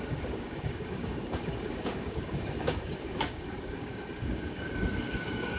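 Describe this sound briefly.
Passenger train running at speed, heard from an open coach door.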